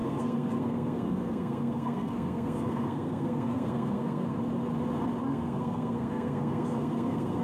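Steady cabin noise of an Airbus A320-family jet in cruise, heard from a window seat: the even rush of engines and airflow with a steady low hum underneath.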